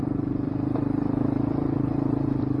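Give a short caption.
ATV (quad) engine running at steady revs while riding a rough trail.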